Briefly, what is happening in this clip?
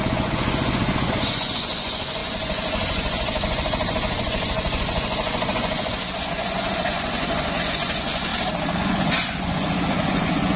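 Engine-driven circular sawmill running continuously while its blade cuts an old johar hardwood log into beams; the running note shifts several times as the cut and load change.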